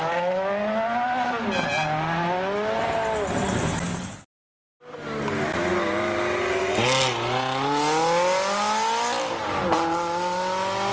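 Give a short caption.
Ferrari V8 sports cars revving and accelerating hard one after another, each run a climbing engine pitch broken by quick upshifts.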